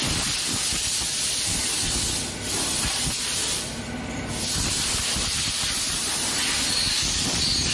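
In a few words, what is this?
pressure jet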